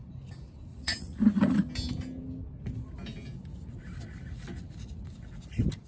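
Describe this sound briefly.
Metallic clinks and knocks of a spring compressor's steel jaws and threaded rods against a coil spring as the tool is handled and positioned.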